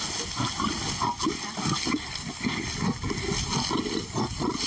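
Lion growling in a string of short, rough pulses, guarding meat from a lioness.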